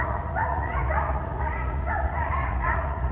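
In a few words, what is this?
coyote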